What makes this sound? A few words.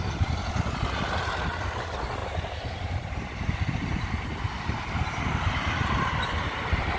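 car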